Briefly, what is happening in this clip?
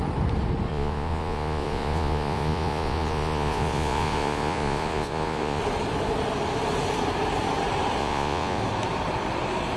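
Scania N280UB low-floor city bus driving off, its engine running steadily amid general street traffic noise.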